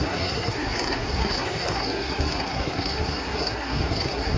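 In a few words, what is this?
insect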